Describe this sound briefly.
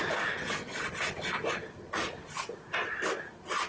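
Hand tool rasping and scraping across wood in quick runs of strokes, flattening the broken end of a chair's support leg.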